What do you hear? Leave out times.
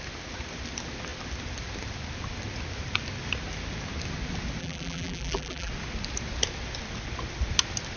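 Light rain: scattered drops ticking irregularly over a steady hiss.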